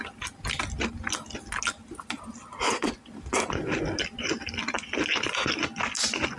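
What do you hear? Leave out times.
A person chewing food close to the microphone: a dense, continuous run of short clicks and smacks from the mouth.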